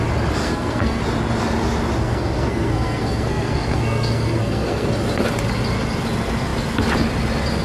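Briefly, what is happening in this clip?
Steady low hum and rumble of city traffic, with a few sharp taps.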